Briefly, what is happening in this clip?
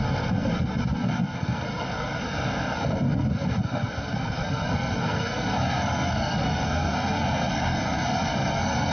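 Loud, steady rush of wind and wake noise on the deck of a cruise ship running near its top speed, with irregular low buffeting of the wind on the microphone.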